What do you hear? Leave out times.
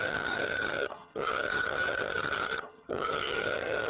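A hog squealing loudly and over and over while held by catch dogs.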